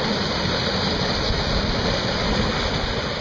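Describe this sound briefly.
Mountain stream water pouring over granite boulders into a pool in a small cascade, a steady rush of falling water.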